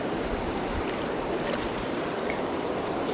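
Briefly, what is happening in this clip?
Fast-flowing river water rushing steadily over rocks, with a few faint clicks and light bumps.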